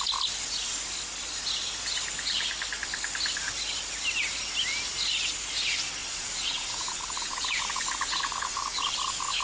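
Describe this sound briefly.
Nature ambience of frogs calling.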